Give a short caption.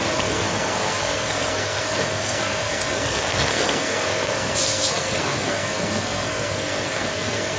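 Pressure washer running steadily: a constant motor hum under the hiss of the water jet spraying a motorcycle.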